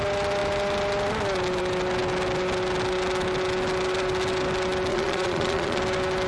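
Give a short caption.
Kawasaki KR-R 150's two-stroke single-cylinder engine at full throttle, pulling up through the gears.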